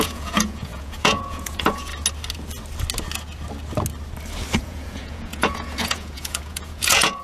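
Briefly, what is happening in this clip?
Hand tools and metal parts clinking and knocking irregularly in a car's engine bay as the alternator is worked loose, some knocks ringing briefly.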